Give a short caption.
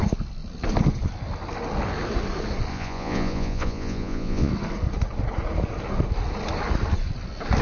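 Mountain bike ridden down a dirt trail: steady wind rushing over the microphone over the rumble of the tyres on dirt, with frequent knocks and rattles from the bike as it goes over bumps.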